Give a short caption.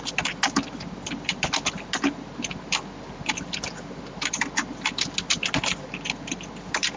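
Typing on a computer keyboard: irregular runs of sharp keystroke clicks with short pauses between them.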